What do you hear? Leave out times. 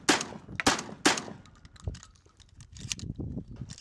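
Firearms shooting on a range.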